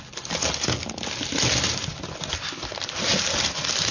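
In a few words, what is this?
candy wrapper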